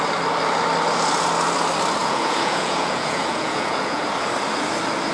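Steady background hum and hiss of distant machinery, with faint held tones that come and go.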